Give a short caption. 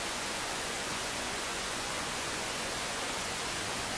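Steady hiss of static from an analog TV receiver on a weak, distant signal, with no programme sound coming through: the sound was lost to a wrong adjustment of the TV. A faint low hum lies under the hiss.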